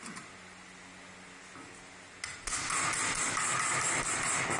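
A plastic-faced mallet striking thin sheet metal held over a holding bar, folding its edge to 90 degrees. A rapid run of light blows with a metallic ring starts about two and a half seconds in.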